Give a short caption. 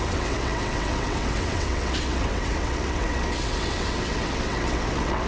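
Wood-Mizer band sawmill and Baker edger running together: a loud, steady mechanical din with a constant high whine over a deep hum, turning harsher and hissier for a couple of short stretches.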